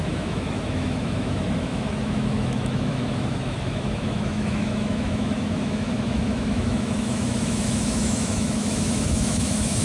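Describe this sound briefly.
Semi-tractor's diesel engine running low and steady as the truck is driven slowly through a truck wash.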